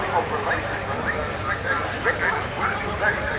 Unnamed Road, Derby, UK - British Motorcycle Grand Prix 2004 ... 125 race ...
British Motorcycle Grand Prix 2004 ... 125 race ... part one ... one point stereo mic to minidisk ...
25 July 2004